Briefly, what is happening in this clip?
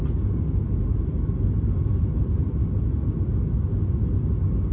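Boeing 737 MAX 8 cabin noise with its CFM LEAP-1B engines running: a loud, steady low roar of engine and airflow.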